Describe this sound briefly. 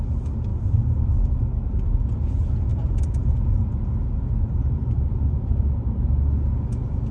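Low, steady road rumble of a car driving slowly along city streets.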